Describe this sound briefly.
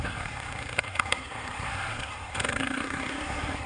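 Suzuki DR-Z400 single-cylinder four-stroke dirt bike engine running hard under throttle.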